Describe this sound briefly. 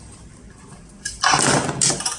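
Metal clinks and clatter from a T-handle hex key handled against the scooter's deck and screws.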